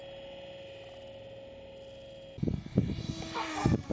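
An electric RC plane's motor whining steadily at one pitch. About two and a half seconds in, this gives way abruptly to loud, irregular wind buffeting on the microphone, with the motor's whine gliding and rising near the end.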